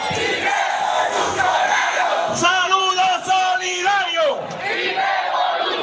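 Large crowd of people shouting together, many voices overlapping without a break.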